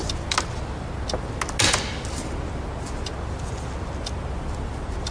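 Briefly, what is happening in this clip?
Sharp clicks of chess play: pieces set down on a wooden board and a chess clock being pressed. A handful of clicks come in quick succession.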